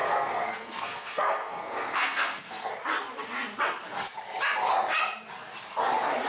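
A pit bull and a papillon playing rough together, with repeated loud dog barks and vocal calls coming in short bursts about once a second.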